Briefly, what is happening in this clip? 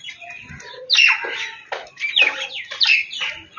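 House crows calling: a string of short caws, one at a time.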